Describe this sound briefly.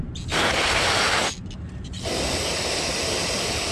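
Aerosol carburetor cleaner hissing from its straw in three bursts.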